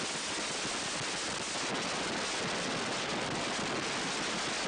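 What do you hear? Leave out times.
Loud, steady rushing of a moving passenger train, heard from a carriage with air buffeting the microphone.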